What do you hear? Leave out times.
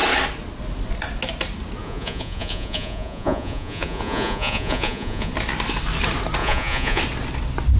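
Plastic clicks, knocks and rattles from handling the Xiaomi G11 stick vacuum's dust bin while it is emptied and taken apart: bin lid, cyclone and filter being unlatched and pulled out. Irregular sharp clicks, with a couple of dull thumps.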